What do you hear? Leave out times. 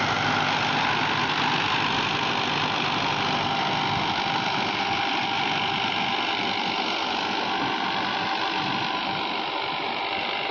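Mahindra Arjun 555 Power Plus tractor's diesel engine running steadily under load while it drives a 7-foot Sonalika rotavator tilling through the soil.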